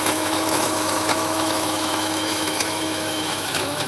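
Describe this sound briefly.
Electric mixer-grinder running with its steel jar full of whole dry spices, grinding them into masala with a steady motor hum.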